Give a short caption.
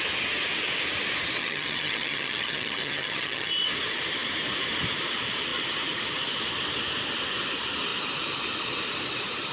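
Steady rushing and splashing of large jets of water pouring from big pump discharge pipes into a canal.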